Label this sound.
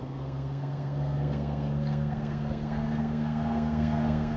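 airplane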